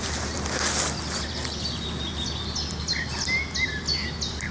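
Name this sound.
spoon stirring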